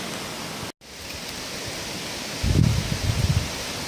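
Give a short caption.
Steady rustling hiss of breeze moving through leafy saplings and brush.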